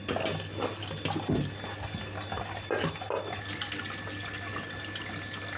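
Kitchen tap water running onto cabbage leaves in a perforated aluminium colander as they are rinsed by hand. The water starts about half a second in, and a few sharp knocks come through it in the middle.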